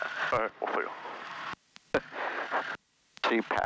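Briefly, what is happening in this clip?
Voices heard over the cockpit's headset intercom and radio, with a few abrupt cutouts to total silence as the audio gates off and on.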